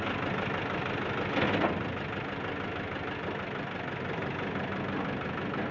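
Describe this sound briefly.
An engine running steadily at idle.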